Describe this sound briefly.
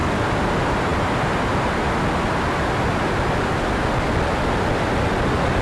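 Steady rush of air over an E-flite Viper 70 mm electric ducted fan jet in flight, heard from the camera on the plane, with the fan's faint steady whine under it.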